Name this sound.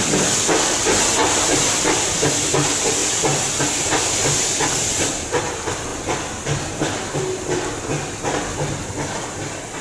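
steam locomotive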